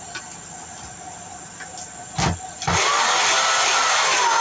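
A couple of light knocks, then a cordless drill-driver runs for about two seconds driving a mounting screw into a plasma TV's power-supply board; its whine drops slightly in pitch near the end as the screw seats.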